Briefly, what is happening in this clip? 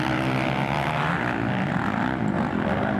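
Several racing ATV (quad) engines running together around a dirt motocross track, revving up and down with overlapping pitches that rise and fall.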